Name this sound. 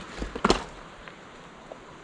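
vehicle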